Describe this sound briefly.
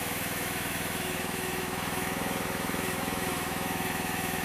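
Small single-cylinder replacement engine on a repowered Case 444 garden tractor, running steadily under load as the tractor is driven along.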